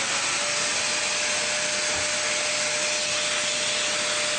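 Vacuum dust extractor running at full speed, pulling air through its hose and the holes of a sander's pad: a steady rush of air with a constant motor whine. The suction is working properly.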